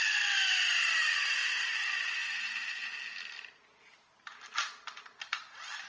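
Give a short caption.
Tonka friction-flywheel toy car motor, its gears just cleaned of hair and greased, spinning down.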